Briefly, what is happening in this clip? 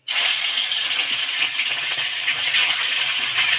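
Chicken pieces frying in hot oil in a steel kadai.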